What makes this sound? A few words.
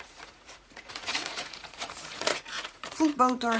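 packaging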